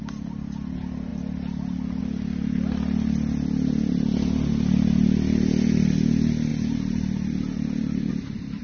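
A motor vehicle engine running off-court, growing steadily louder for about six seconds and then dropping away shortly before the end. A few faint tennis ball strikes come through early on.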